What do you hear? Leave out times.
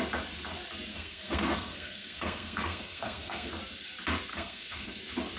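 A spatula stirring and folding cooked rice in a stainless steel pan.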